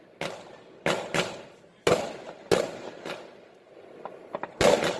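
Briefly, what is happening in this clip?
Aerial firework shells bursting.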